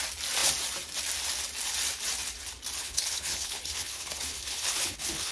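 Plastic packaging bag crinkling and tearing as it is pulled open by hand, in uneven crackles with the loudest rip about half a second in.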